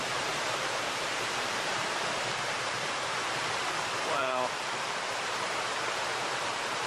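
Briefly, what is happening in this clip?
Rocky creek rushing over small rapids and cascades: a steady, loud rush of water.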